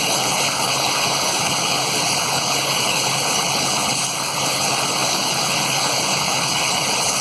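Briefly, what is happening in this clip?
2005 Dodge Dakota's 4.7-litre V8 idling steadily in neutral, heard as an even hiss-like running noise with a low hum underneath.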